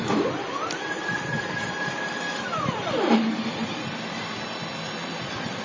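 Stepper motors of a DIY CNC thermocol-cutting machine moving its gantry. The whine rises in pitch as the axis speeds up about half a second in, holds steady for about two seconds, then falls as it slows to a stop. Near the end it starts rising again for the next move.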